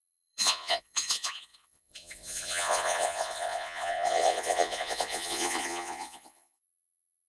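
A few clinks of ice dropped into a glass, then a drink poured into the glass for about four seconds.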